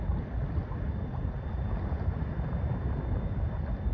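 Gusty wind rumbling and buffeting on the microphone, over small wind-driven waves washing onto a sandy lakeshore.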